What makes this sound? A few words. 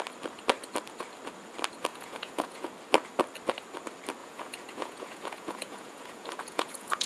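chalk chewing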